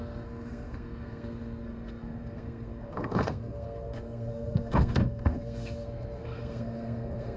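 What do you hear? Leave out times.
Plastic Field & Stream kayak being handled and launched, its hull knocking and scraping against a wooden bulkhead and fence.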